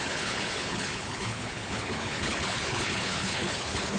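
Freight train of coal hopper cars rolling past at track level: a steady rumble of steel wheels on rail, with clacks as the wheels cross rail joints, a little louder in the second half.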